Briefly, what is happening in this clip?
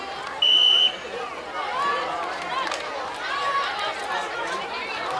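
Spectators in the stands talking over one another in loose, indistinct chatter.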